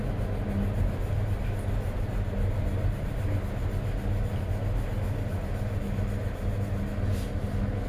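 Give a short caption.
Coloured pencil shading on paper, a soft scratching of repeated strokes, over a steady low hum.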